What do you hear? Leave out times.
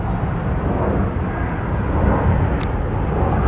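Jet engines of an Aeroméxico Boeing 737 on landing approach with its gear down.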